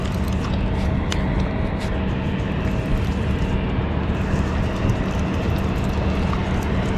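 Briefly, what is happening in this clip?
Baitcasting reel being cranked steadily against a hooked fish, a continuous gear whir over a constant low rumble.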